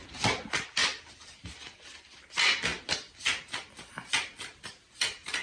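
Tarot cards handled by hand: about a dozen irregular sharp clicks and taps.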